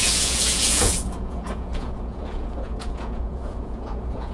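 Kitchen tap running, shut off about a second in. A few faint clicks follow.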